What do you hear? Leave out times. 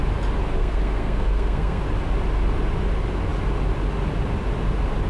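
Steady low rumble with hiss: the background room noise of the recording, with no other sound standing out.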